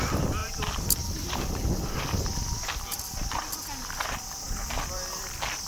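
A person walking outdoors, steady footsteps on a dirt path at an even pace.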